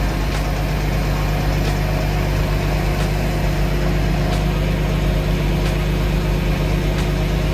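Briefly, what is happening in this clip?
Heavy truck's diesel engine running steadily at a constant speed.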